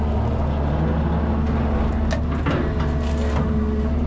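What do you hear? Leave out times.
Cat 320GC excavator's diesel engine and hydraulics running under load as it digs and loads a dump truck. The engine and pump note dips and recovers several times as the boom and bucket work, with scattered knocks and clanks throughout.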